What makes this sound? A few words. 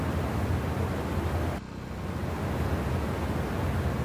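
generator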